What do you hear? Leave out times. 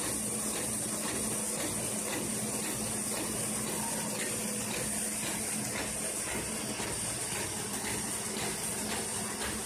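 Autoprint small sheet-fed offset printing press running: a steady mechanical hum with a regular clatter from its sheet-feeding mechanism, over a constant air hiss.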